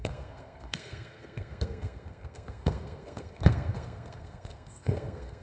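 Handballs striking the floor and wall in an echoing sports hall: about six separate thuds at irregular intervals, the loudest about three and a half seconds in.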